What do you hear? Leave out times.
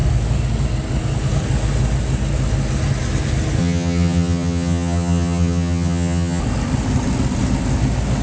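Car engine running steadily while driving, a continuous low rumble heard from inside the cabin of a hot rod.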